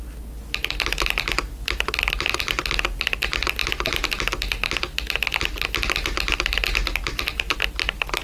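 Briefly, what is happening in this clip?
Typing on a compact 65% mechanical keyboard with tactile switches: fast, dense keystrokes.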